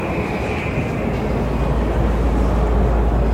Willoughby St, Brooklyn, NY, USA - Jay Street–MetroTech Station at Night
Jay Street–MetroTech Station.
Late-night commuters, and train announcements.
United States, February 2022